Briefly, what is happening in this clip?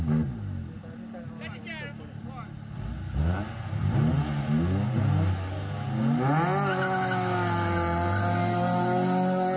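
BMW 535i's turbocharged inline-six launching hard from a standstill and accelerating away.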